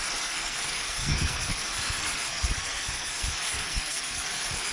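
Steady rush of water from a tall waterfall, the 72-metre three-tier Fudō Falls, with wind buffeting the microphone now and then in short low thumps.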